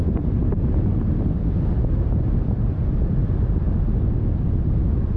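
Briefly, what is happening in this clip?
Wind buffeting the microphone on the open deck of a boat under way, a steady low rumble with the rush of water and the boat underneath.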